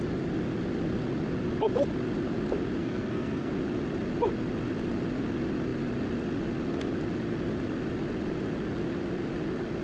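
Panasonic microwave oven running with a steady low hum while it heats a bar of Ivory soap. A short keypad beep sounds at the very start, and a couple of faint clicks come about two seconds and four and a half seconds in.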